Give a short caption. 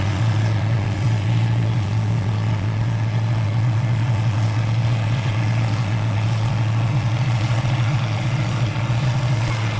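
International Harvester farm stock tractor's engine working under load as it pulls a weight-transfer sled, a steady low engine drone.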